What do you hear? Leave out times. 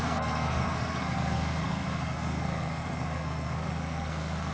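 A 1976 Case 2470 tractor's six-cylinder turbo diesel engine running steadily.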